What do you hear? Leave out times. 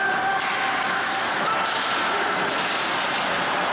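Ice hockey game ambience in a rink: a steady noisy arena wash with indistinct voices of players and spectators, skates scraping on the ice and occasional sharp knocks of sticks and puck.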